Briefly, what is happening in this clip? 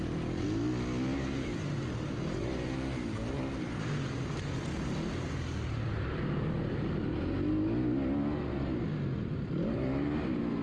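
Motocross bike engine at riding speed, revved hard and backed off again and again through the corners and jumps.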